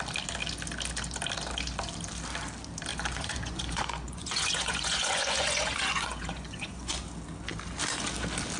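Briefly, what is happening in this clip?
Red chili seasoning liquid being pressed by hand through a fine metal mesh sieve into a stainless steel bowl.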